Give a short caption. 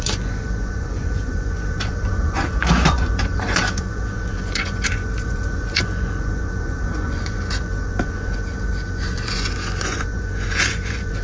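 Kitchen knife cutting through a split dried fish on a wooden cutting board, with a few sharp knocks of the blade on the board.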